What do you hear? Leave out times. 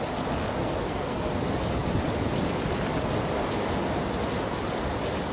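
Steady rushing water noise with slow rises and falls in level.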